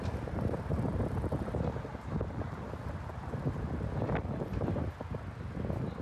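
Wind buffeting the phone's microphone during a bicycle ride, a loud rumbling flutter, with city street traffic underneath.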